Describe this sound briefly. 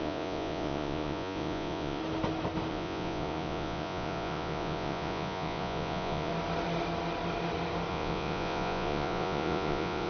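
Seibu 2000 series electric train running: traction motor whine with several tones that climb slowly in pitch as it gathers speed, over a steady hum.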